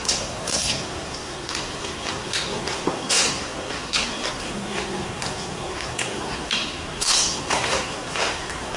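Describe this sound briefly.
Crisp, irregular crunching and crackling of raw Chinese green onion stalks being bitten, chewed, peeled and snapped by hand.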